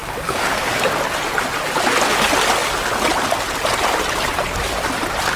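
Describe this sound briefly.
Small waves lapping and splashing over shoreline rocks.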